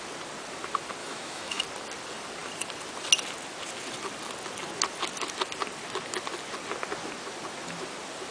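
Guinea pigs crunching a dry pellet-and-seed mix: faint, scattered crisp clicks of chewing, coming thicker and faster past the middle.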